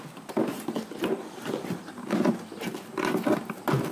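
Hands handling a cardboard shoebox and working its lid off: a handful of irregular sharp taps and knocks with rubbing and scraping between them.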